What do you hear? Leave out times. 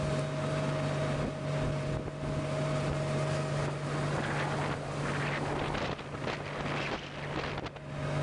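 A small motorboat's outboard motor running steadily under way.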